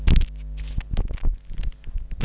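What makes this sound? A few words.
microphone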